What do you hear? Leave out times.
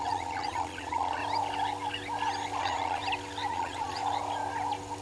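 Chorus of frogs calling, with many short repeated calls overlapping in a continuous run and higher chirps above them.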